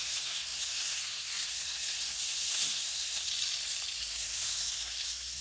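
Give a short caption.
Chicken kielbasa sausages frying in a cast-iron skillet over a campfire: a steady sizzling hiss with a few faint clicks.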